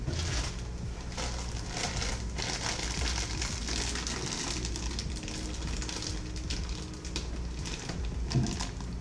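Plastic packaging crinkling and rustling in the hands, a bag of coleslaw mix being opened and handled, with a steady run of small crackles.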